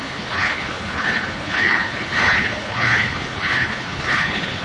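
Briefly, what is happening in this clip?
A crow cawing over and over in short harsh calls.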